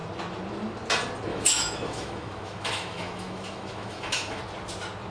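Metal knocks and clanks from an iron trolley frame being put together by hand: a handful of sharp, separate strikes, the loudest a little under two seconds in.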